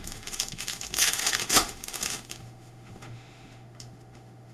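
Foil wrapper of a Panini Prizm basketball card pack being torn open and crinkled by hand, loudest in the first two and a half seconds, then fainter rustling as the cards come out.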